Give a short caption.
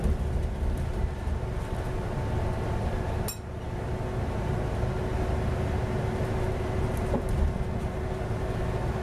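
Scania-engined Alexander Enviro 400 double-decker bus heard from inside while under way. Its low drone carries the steady whine of its ZF Ecomat automatic gearbox, with light rattles from the bodywork and windows.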